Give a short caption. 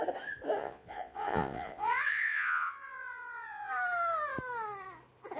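Young girl crying.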